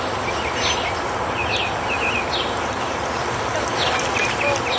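Birds chirping, with short falling notes about once a second, over steady outdoor background noise.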